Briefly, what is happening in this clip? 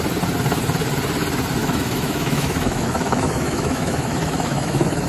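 MH-60 Jayhawk helicopter hovering for a hoist, a steady rotor and turbine drone with the rush of its rotor wash.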